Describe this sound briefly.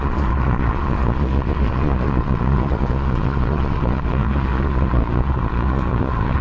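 Electric scooter riding fast on a dirt towpath: wind buffeting the microphone and tyre rumble, with a steady high whine from the motor.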